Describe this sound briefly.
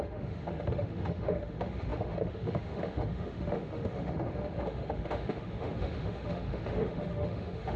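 R32 subway car running along elevated track, heard from the front window: a steady rumble of wheels and running gear with frequent clacks as the wheels pass over the rail.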